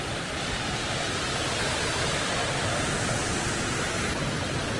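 Small cascading waterfall and stream running over rocks: a steady rush of water.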